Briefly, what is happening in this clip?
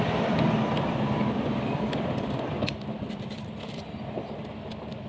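Light clicks and clinks of hand work on metal engine parts over a steady hum.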